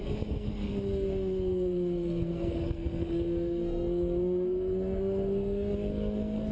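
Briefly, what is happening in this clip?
Lotus Elise S1's 1.8-litre Rover K-series four-cylinder engine running hard, heard from the open cockpit with steady wind rush.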